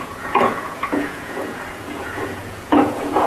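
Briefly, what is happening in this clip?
Wooden spatula knocking and scraping against a metal pan while stirring sprouted green gram: about five sharp, irregular knocks with a short ring after each.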